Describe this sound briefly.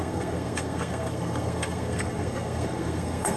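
Light metallic clicks and clinks of hand tools against a small steel part clamped in a bench vise.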